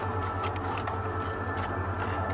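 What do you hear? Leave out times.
Hands handling and pressing broken pieces of an EPP foam RC plane fuselage together.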